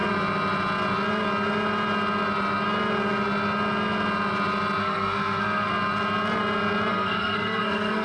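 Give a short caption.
DJI Phantom quadcopter's motors and propellers whining steadily in flight, several high tones that waver slightly as it moves, picked up close by the camera mounted on the drone.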